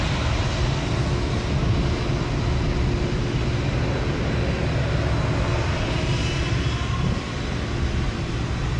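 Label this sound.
jet airliner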